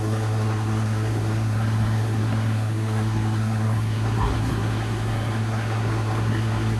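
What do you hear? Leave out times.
Hook-lift truck's diesel engine held at a steady raised speed to drive the hydraulic hook arm as it drags a loaded oil palm fruit bin of about seven tonnes up onto the truck bed.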